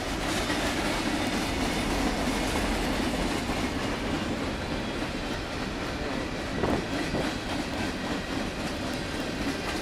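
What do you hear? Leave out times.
Freight train of covered hopper and tank cars rolling past close by: a steady, loud rumble of steel wheels on the rails with clickety-clack.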